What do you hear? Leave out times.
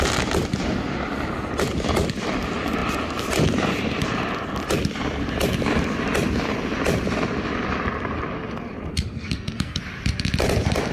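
Fireworks going off.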